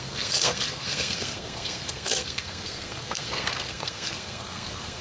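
Children eating spicy instant noodles with plastic forks: a few short slurps about a second or two apart, with small clicks in between.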